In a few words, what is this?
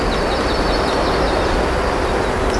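songbird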